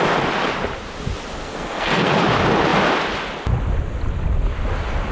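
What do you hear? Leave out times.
Small waves breaking and washing up a sandy beach in two surges.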